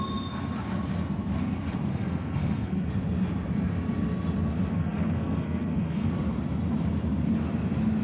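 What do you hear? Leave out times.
Freight cars rolling past close by: a steady rumble of steel wheels on the rail.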